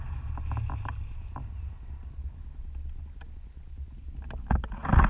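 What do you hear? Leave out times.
Wind buffeting an action camera's microphone, a steady low rumble.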